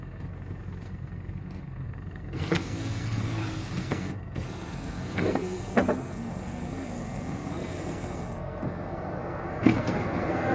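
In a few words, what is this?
power window motor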